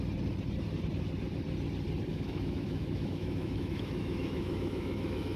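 1958 Ford Fairlane 500 Skyliner's V8 engine idling steadily while its retractable hardtop mechanism is working the roof.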